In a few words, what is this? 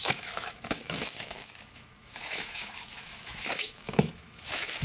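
plastic wrap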